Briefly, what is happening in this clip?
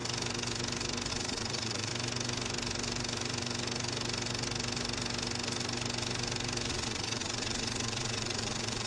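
A film projector running steadily, a constant mechanical hum and whirr that does not change.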